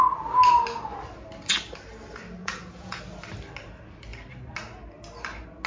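A puppy gives one short whine that falls in pitch near the start, then a spoon clinks and taps irregularly against a bowl as her Cerelac is stirred into warm water, with one sharper clink about one and a half seconds in.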